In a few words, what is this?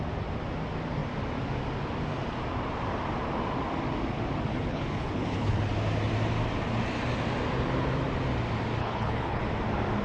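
traffic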